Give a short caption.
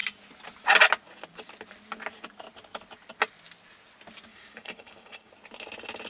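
Handling and assembly noises of small lamp parts: irregular clicks, rattles and short scrapes of metal and plastic pieces, with a few louder scraping bursts.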